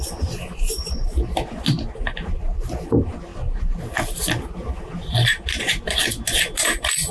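Small metallic clicks, taps and scrapes as the screw-down steel caseback of a Seiko diver's watch is worked loose with a case opener and then unscrewed by hand. A quick run of sharper clicks comes in the second half.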